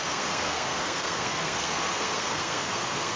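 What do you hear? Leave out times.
Steady rushing noise of an approaching freight train.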